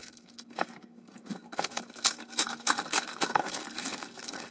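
Clear plastic packaging crinkling and rustling in the hands as a bagged pajama set is pulled out of a cardboard box: a dense run of irregular sharp crackles.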